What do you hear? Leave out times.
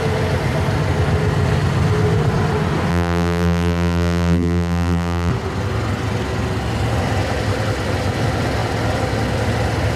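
A 1950 Ford flathead V8 idling, heard close at the open engine bay with a busy mechanical clatter and hiss.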